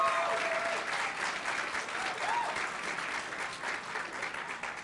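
Audience applauding, getting steadily quieter and dying away near the end.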